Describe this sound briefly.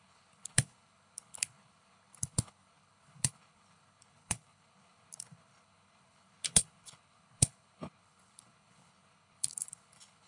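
Plastic building bricks clicking as pieces are snapped and pressed together by hand.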